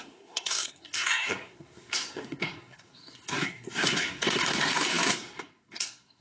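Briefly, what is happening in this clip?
Hand ratchet wrench clicking in quick bursts of short strokes while bolts on a car's underside are worked.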